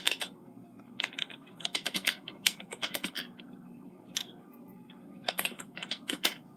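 Typing on a computer keyboard: short bursts of key clicks with brief pauses between them.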